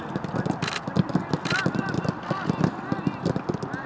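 A football being struck in a quick passing drill, a run of irregular thuds from the kicks, with players' voices calling out around it.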